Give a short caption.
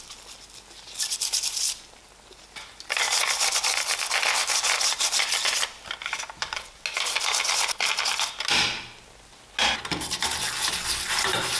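A toothbrush scrubs a rusted metal model car body in soapy water in a glass dish, making a brushing hiss that comes in stretches with pauses between them.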